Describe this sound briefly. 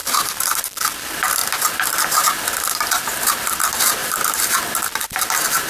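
Small scissors of a red multi-tool pocket knife cutting around a thin aluminium pop can along a marked line: a quick, irregular run of short clicking snips.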